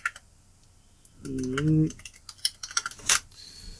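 Typing on a computer keyboard: irregular keystrokes throughout, with one sharper, louder key strike near the end. A person's short hum sounds about one and a half seconds in.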